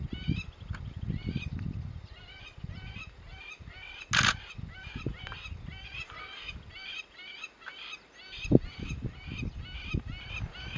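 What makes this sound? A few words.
bird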